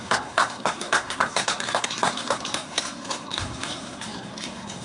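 A small crowd applauding: distinct individual claps that thin out and die away after about four seconds.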